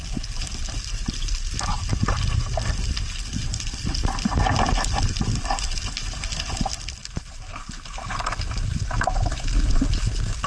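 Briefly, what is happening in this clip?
Underwater ambience on a coral reef: a constant fine crackle, typical of reef sound, over a low rush of water moving past the camera.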